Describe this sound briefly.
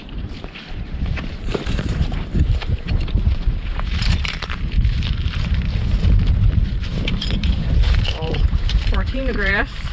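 Wind buffeting the camera's microphone outdoors.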